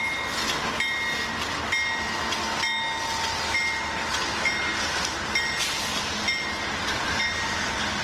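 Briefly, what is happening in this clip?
A lash-up of Union Pacific and BNSF diesel-electric freight locomotives passing close by, engines running under a dense rumble.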